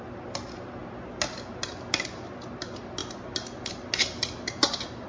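A metal spoon clinking against a ceramic dish while scooping out egg-cup toppings: a run of light, irregular clinks, about two or three a second.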